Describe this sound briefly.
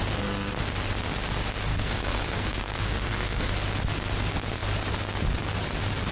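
Steady hiss and crackle of an old newsreel film soundtrack carrying no programme sound.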